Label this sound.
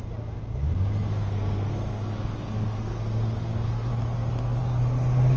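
car engine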